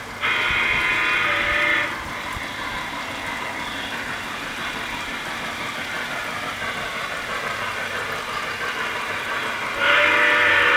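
Lionel Legacy model Pennsylvania 2-10-4 J1a steam locomotive blowing its sound-system steam whistle: one long blast starting about half a second in, and another near the end. Between the blasts the locomotive's quieter steady running and steam sound carries on.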